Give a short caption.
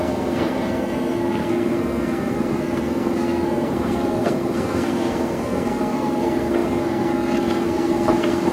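Boat engine running at a steady speed, a constant drone with a few steady humming tones over a noisy rumble.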